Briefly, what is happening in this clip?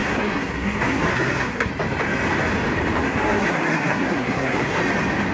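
Freight train of steel gondola cars rolling past at about 60 km/h, less than a metre away. The wheels on the rails make a loud, steady rumble, with clacks as they pass over rail joints.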